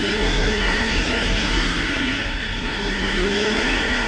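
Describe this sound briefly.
Arctic Cat snowmobile engine under way, its pitch rising and falling with the throttle.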